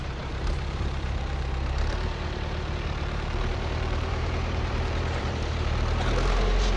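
Engine running steadily at a low idle, growing louder near the end.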